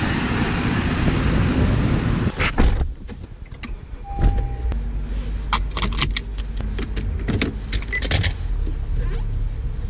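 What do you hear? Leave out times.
Wind and rustling on the camera microphone.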